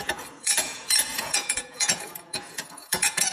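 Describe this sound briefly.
Metal spoon stirring dry spice mix in a glass Pyrex measuring cup, clinking against the glass in a series of sharp, irregular taps.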